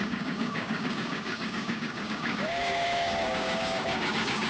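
Two NZR Ja class 4-8-2 steam locomotives double-heading a train under power, their exhausts chuffing rapidly over a steady hiss of steam. About two and a half seconds in, a steam whistle sounds one long chord-like blast of about a second and a half.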